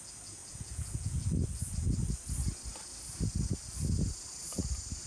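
Steady, high-pitched shrilling of insects with a faint regular pulse. Several short, low, muffled bumps on the microphone come and go in the middle and are louder than the insects.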